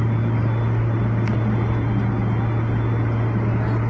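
Steady low hum inside an R160A subway car standing at a station platform, even in level with no rise or fall in pitch. The sound is somewhat muffled by a phone case over the microphone.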